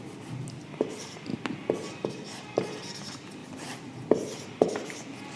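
Felt-tip marker writing on a whiteboard: a string of short, sharp taps and strokes as figures are written, about eight of them between one and five seconds in.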